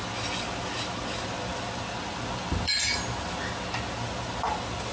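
A single sharp clink, like a glass or hard object being knocked or set down in a kitchen, about three seconds in, with a lighter tap a little later, over a faint steady background.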